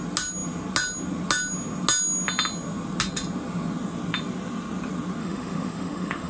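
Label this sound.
hammer on anvil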